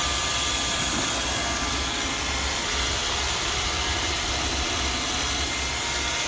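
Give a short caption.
Robot vacuum running as it drives across a wooden floor: a steady motor whir and hiss with several high whining tones, and irregular low knocks and rumbles underneath.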